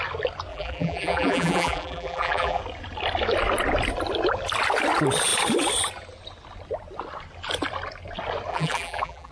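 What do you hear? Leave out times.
Shallow pond water splashing and sloshing as hands grab at a large koi in the water.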